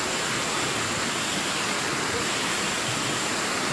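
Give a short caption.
Muddy floodwater of a swollen river rushing past in a steady, loud torrent.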